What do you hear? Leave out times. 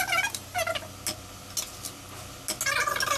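A long steel ladle clinking against a steel bowl and cooking pot as raw chicken drumsticks are scooped into the masala. Short high-pitched cries sound several times over it.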